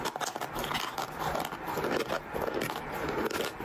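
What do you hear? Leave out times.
Close-miked biting and chewing of dry chalk: a continuous stream of dry crunches and gritty crackling as the chunks break up in the mouth.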